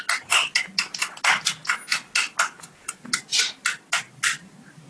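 Hands clapping, quick and even at about five claps a second, stopping about four and a half seconds in.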